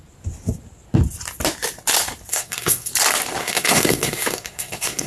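A baseball card pack's foil wrapper crinkling and tearing as it is ripped open by hand, a run of crackling bursts starting a little over half a second in and lasting about four seconds.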